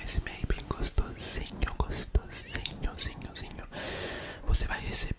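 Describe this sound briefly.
ASMR mouth sounds made right against the microphone.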